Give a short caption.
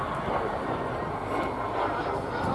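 Jet engine noise from a CF-18 Hornet's twin turbofans in a flying display.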